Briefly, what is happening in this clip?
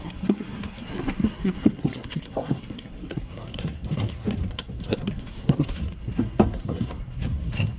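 Irregular knocking and clattering of a wire-frame catfish net and flopping catfish against an aluminum jon boat as the net is hauled aboard and shaken out, heaviest in two spells.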